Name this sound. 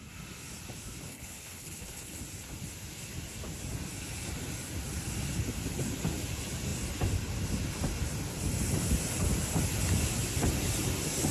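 steam train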